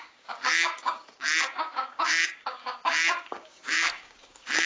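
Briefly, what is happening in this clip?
Farmyard ducks and chickens calling.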